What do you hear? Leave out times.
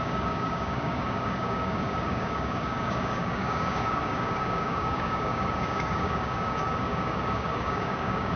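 Long Island Rail Road M3 electric multiple-unit car standing with doors closed: a steady hum of onboard equipment with a constant high-pitched tone.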